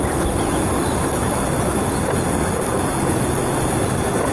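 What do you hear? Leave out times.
Steady outdoor background noise in tropical undergrowth with a faint high insect hum, broken by a few short clicks.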